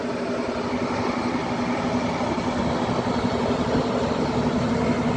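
Forestry fire truck's engine running: a steady hum over a noisy rumble, growing slightly louder toward the end.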